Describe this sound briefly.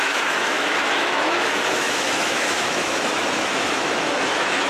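Dirt-track modified race cars' V8 engines running hard at racing speed as the field goes down the straight. The sound is loud and steady throughout.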